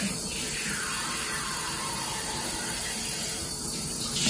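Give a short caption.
Bathroom tap running steadily into the sink while someone washes their face.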